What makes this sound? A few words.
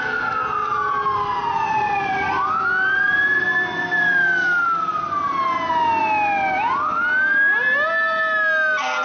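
fire truck siren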